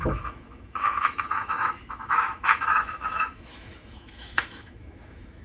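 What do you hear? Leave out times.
A rag rubbing over a turbocharger's centre cartridge and hands handling the metal part.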